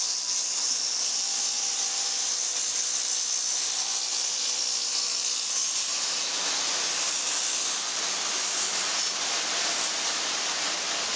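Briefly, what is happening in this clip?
1998 Intorex RM-115 automatic six-station woodturning copy lathe running, its cutters shaving wooden blanks.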